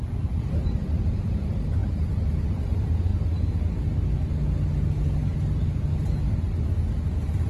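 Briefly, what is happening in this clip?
Single-deck bus's diesel engine and drivetrain heard from inside the passenger saloon: a heavy low rumble as the bus pulls along.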